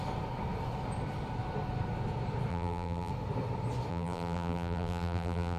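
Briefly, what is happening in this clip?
Kawasaki Nippon Sharyo C751B metro train heard from inside the carriage while running along the track: a steady low rumble with a motor whine that sinks slightly in pitch, and a few faint high scrapes from the wheels.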